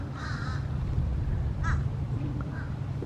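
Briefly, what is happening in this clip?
Birds calling with harsh, caw-like notes.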